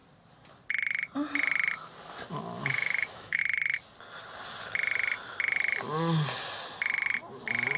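Telephone ringing in short double rings, a pair about every two seconds, five pairs in all. A sleeper gives low groans midway and near the end.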